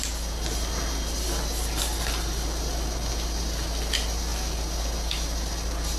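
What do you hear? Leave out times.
Origami paper being folded and pressed flat by hand.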